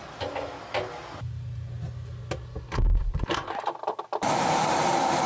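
A front-loading washing machine: a heavy thump and a few sharp clicks as it is closed and set, then, from a little past halfway, a steady hiss of water spraying into the drum as the self-cleaning cycle starts filling.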